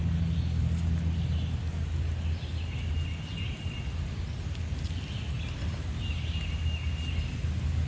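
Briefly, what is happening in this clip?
Outdoor background sound.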